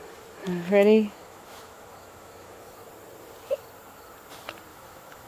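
Insects chirping faintly and steadily in the background, with a few soft clicks near the end.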